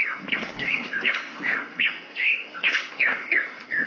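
Superb lyrebird singing loudly: a rapid run of sharp, descending whistled notes, several a second, as it rolls through mimicked calls of other birds.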